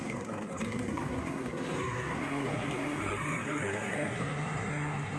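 Huskee riding lawn tractor's 18.5 hp V-twin engine just started with the key. It runs roughly for about two seconds, then settles into a steady, even run.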